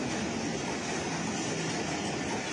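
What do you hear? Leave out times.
Pakistan Railways passenger coaches of an express train running past at speed close by: a loud, steady rush of wheels on rails with a clickety-clack over the rail joints.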